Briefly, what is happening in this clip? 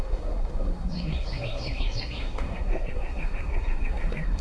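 Wild songbirds calling: a few quick down-slurred notes.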